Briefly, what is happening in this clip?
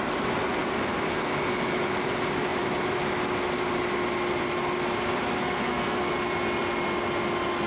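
Mack garbage truck's diesel engine running loud and steady.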